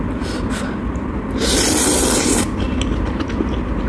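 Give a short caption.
Close-miked eating: steady chewing and biting with many small crunches and clicks.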